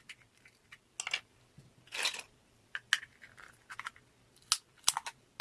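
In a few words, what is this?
phone handling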